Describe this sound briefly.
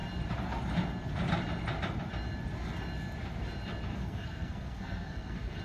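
Bauxite freight train's open gondola wagons rolling past close by: a steady rumble of steel wheels on the rails with scattered clatter and knocks from the wheels and couplings.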